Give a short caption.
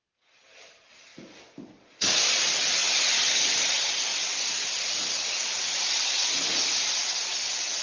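Gravity-feed paint spray gun spraying a flow coat of clear coat.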